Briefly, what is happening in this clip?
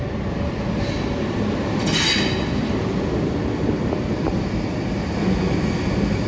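Vintage Red Rattler electric train pulling out of the station, its carriages rumbling steadily along the rails.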